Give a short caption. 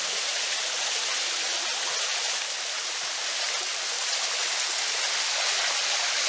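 Small waterfall splashing over a rock ledge into a creek pool.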